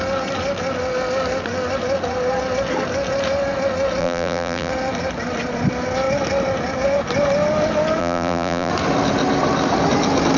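Battery-powered children's ride-on toy quad driving along, its small electric motor and gearbox giving a steady whine that wavers slightly in pitch. A single short knock sounds about five and a half seconds in.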